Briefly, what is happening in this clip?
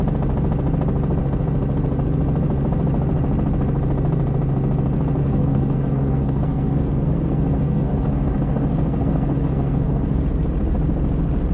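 Helicopter running steadily, a continuous low drone of rotor and engine.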